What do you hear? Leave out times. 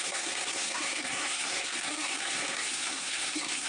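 A few light clicks.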